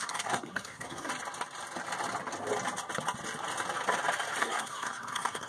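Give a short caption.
Reverse vending machine for deposit bottles running, its roller conveyor taking in plastic bottles while they are crushed and compacted inside, heard as irregular crackling and crunching of plastic over a steady motor whine.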